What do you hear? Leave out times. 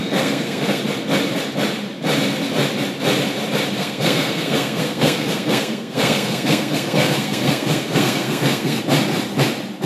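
A marching snare drum corps playing a fast, continuous march cadence. The pattern repeats.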